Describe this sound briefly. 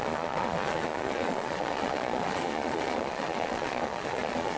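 Express train, the Sampoorna Kranti Express, approaching with its locomotive horn held in one long blast; the horn's pitch drops as the locomotive passes alongside.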